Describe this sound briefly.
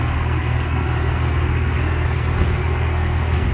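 Heavy diesel lorry engines running steadily at a low, even drone while the fruit bins are raised to tip their loads.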